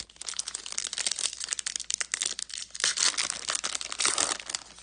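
Foil wrapper of a 2019 Panini Playoff football card pack crinkling and tearing as it is opened by hand, a dense crackle that stops about four and a half seconds in.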